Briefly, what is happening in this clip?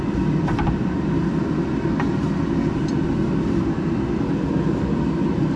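Steady low rushing noise of a garage heater running, with a few light clicks of water pump pliers on the oil filter canister's tabs.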